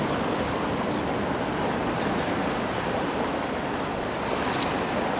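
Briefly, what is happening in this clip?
Steady rushing of sea waves washing over a rocky shore, with a few faint clicks now and then.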